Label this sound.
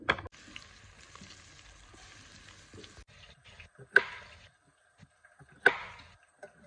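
knife chopping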